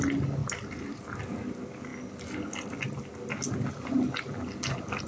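Metal spoon stirring bigos, a sauerkraut and cabbage stew, in a pot: faint wet squishing with scattered light clicks, a little louder in the first second.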